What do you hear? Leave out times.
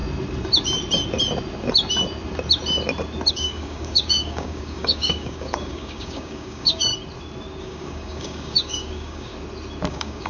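Goldfinch fledgling calling.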